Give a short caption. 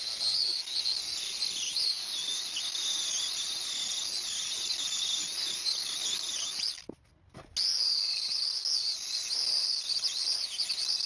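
Angle grinder with an abrasive disc grinding rust off a cast-iron printing press bed.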